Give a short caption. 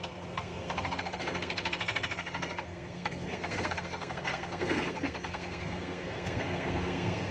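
Kobelco SK480 excavator's diesel engine running steadily under load.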